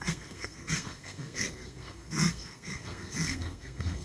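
An infant breathing noisily: short wheezy breaths, roughly one every two-thirds of a second, faint and uneven in strength.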